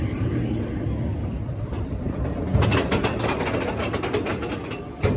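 Seven Dwarfs Mine Train coaster car running along the track with a steady rumble, then a fast run of even clicks, about ten a second, for a couple of seconds as it nears the lift hill, ending in a thump.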